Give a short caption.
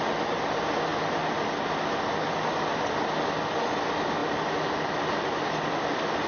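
Scania L113CRL bus with a ZF automatic gearbox, heard from inside the passenger saloon while driving at a steady pace. The engine and driveline drone holds one pitch with no gear change, under constant road and tyre noise and a faint steady high whine.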